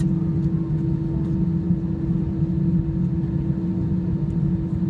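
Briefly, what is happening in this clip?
Cabin noise of an Airbus A320-214 taxiing, heard inside the cabin by the wing: its CFM56-5B engines at idle give a steady low rumble with a constant hum.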